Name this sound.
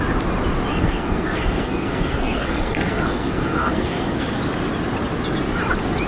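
animal calls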